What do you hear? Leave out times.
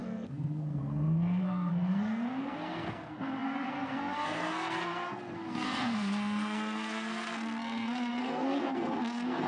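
Two drift cars, a BMW E36 coupe and a Nissan 350Z, sliding in tandem: engines revving high and falling off again and again as the throttle is worked through the slide, over the hiss and squeal of spinning tyres.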